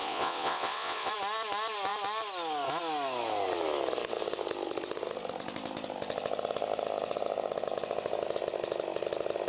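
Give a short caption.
Chainsaw with a long bar cutting into the trunk of a large tree, running at high revs under load. Its engine pitch keeps rising and falling as it works through the wood.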